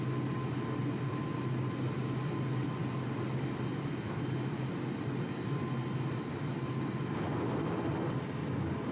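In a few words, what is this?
turboprop engine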